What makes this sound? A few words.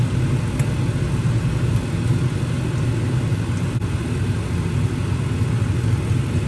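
frying meat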